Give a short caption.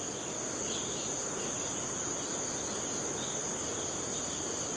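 Steady, dense chorus of crickets and other insects, with a pulsing chirr under a continuous high whine, over the low rush of a river.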